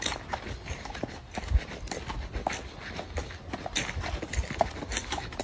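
Hooves of a horse walking on hard, dry dirt, with uneven clops and thumps several times a second; the loudest thump comes about one and a half seconds in. Footsteps of someone walking behind mix in with the hoofbeats.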